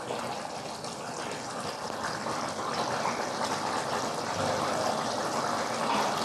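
Thick coconut-milk chicken gravy simmering and bubbling in a steel pot, reducing to thicken, with a wooden spatula stirring through it. Two light knocks about six seconds in.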